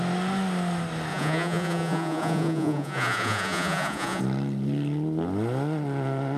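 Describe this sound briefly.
Rally car engines at full throttle on a loose gravel stage, the pitch climbing through each gear and dropping sharply at every shift or lift, over and over as the cars power through corners. A hiss of tyres and thrown gravel runs under the engine note.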